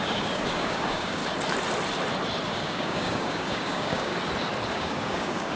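Steady rush of a fast-flowing river running over a stony bed.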